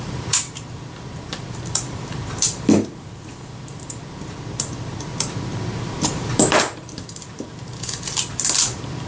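Scattered small metallic clicks and ticks from a Kodak Retina IIIc's mechanism as it is worked by hand and its film-advance release adjusting screw is turned with a screwdriver. Two sharper clicks, about two and a half and six and a half seconds in, are the loudest, with a quick run of ticks near the end.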